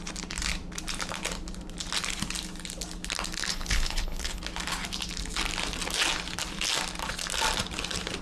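Foil wrapper of a Magic: The Gathering booster pack being torn open and crinkled by hand: a long run of crackles, loudest a little past the middle.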